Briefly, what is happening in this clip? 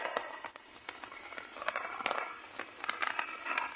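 Small silver-rain ground firework burning, hissing and crackling as it sprays sparks. It starts with a fizz.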